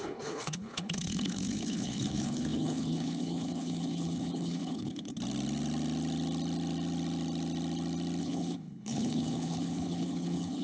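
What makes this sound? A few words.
car engine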